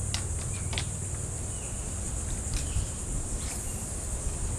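Steady high-pitched insect drone, with a low rumble of wind on the microphone and a few short sharp clicks.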